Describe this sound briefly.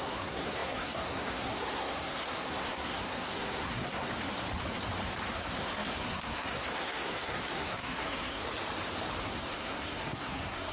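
Heavy thunderstorm rain pouring steadily, with thunder rumbling.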